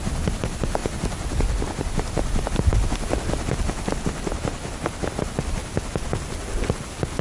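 Irregular light clicks and taps, a few a second and uneven in strength, from handling a winter jigging rod and gear over an ice hole, over a low wind rumble.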